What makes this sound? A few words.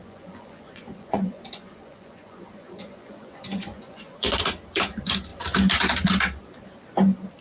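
keyboard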